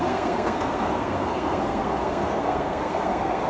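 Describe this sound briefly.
Rotterdam metro train of type B and MG2/1 units pulling away.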